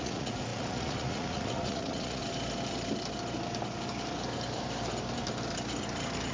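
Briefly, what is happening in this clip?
Small gasoline engine of a hydraulic log splitter with a conveyor running steadily under work, with a constant whine over the engine hum.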